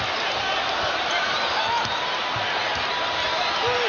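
A basketball being dribbled on a hardwood court, a handful of irregular bounces, over the steady noise of an arena crowd.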